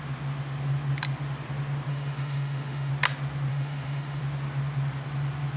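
A steady low hum, with two brief sharp clicks about two seconds apart.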